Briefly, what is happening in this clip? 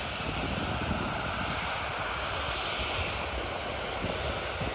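Jet engines of an Airbus A380 running while the airliner moves slowly on the ground.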